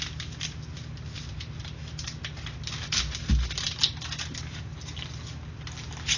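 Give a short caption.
Clear plastic card sleeve and holder crinkling and crackling in short bursts as a trading card is slipped in and handled with gloved hands, over a low steady hum.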